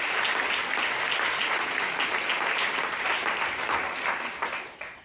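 Audience applauding, a dense patter of many hands clapping that dies away about a second before the end.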